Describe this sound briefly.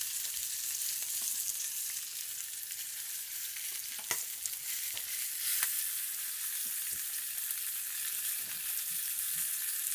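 Food frying in hot pans.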